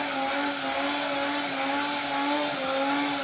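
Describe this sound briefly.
Toyota 2JZ straight-six engine held at high revs in a burnout.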